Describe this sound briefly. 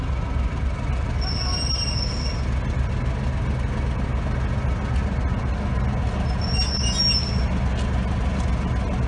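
British Rail Class 31 diesel locomotive's English Electric V12 engine running as the locomotive creeps closer, growing steadily louder, with a faint steady whine.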